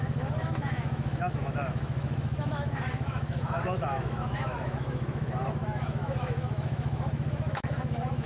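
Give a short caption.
A small engine running steadily with a low, fast-pulsing drone, under the voices of people talking.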